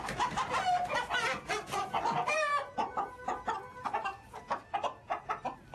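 Chickens squawking and clucking in alarm as they are grabbed and held by hand, with wings flapping. A fast run of rising squawks comes about two seconds in, then many short sharp clucks and flaps.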